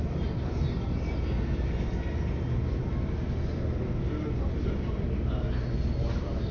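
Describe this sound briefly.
Passenger train heard from inside the carriage as it runs into a station: a steady low rumble of the running gear and wheels on the rails.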